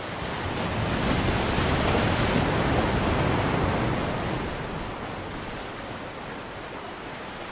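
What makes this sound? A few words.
sea waves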